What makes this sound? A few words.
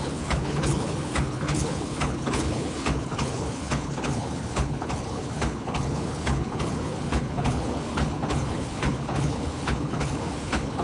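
welding machine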